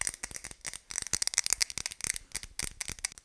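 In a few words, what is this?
glass jar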